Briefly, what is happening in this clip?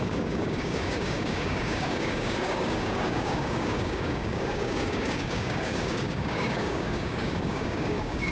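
Empty coal train rolling past, its steel wheels running steadily on the rails with a continuous rumble and clatter from the empty cars.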